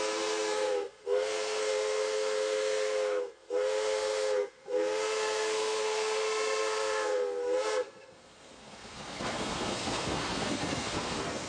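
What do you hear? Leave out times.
Steam locomotive's chime whistle heard from the cab, sounding several notes at once in four blasts: two long, one short, one long. This is the standard signal for approaching a level crossing. After the whistle stops, the rolling noise of the train running along the track builds again.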